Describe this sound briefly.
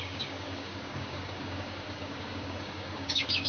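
A small bird chirping.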